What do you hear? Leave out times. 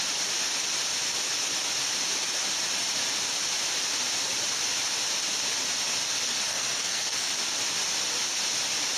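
Waterfall pouring into a pool: a steady, even hiss of falling water.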